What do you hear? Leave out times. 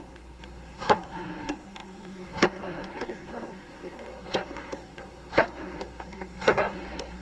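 Rotary telephone being dialled.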